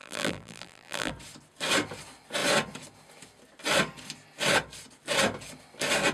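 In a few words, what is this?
knife whittling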